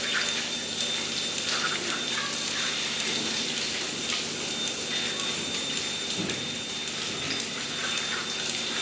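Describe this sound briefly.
Water gushing from a hose as the milking clusters are washed down after milking, over a steady machine hum.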